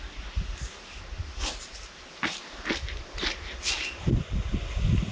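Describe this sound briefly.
A golf club striking a golf ball on a short shot.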